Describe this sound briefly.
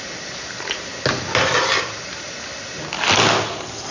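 Kitchen utensils knocking and scraping against a steel cooking pot of fish broth.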